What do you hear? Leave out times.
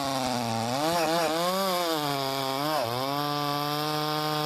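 Husqvarna two-stroke chainsaw cutting a tualang log.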